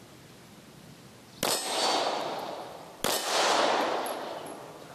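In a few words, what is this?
pistol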